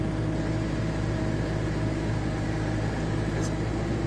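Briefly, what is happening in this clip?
ROC D40 rock drill rig running steadily while its rock drill bores into the rock face: a continuous loud mechanical din over an engine hum.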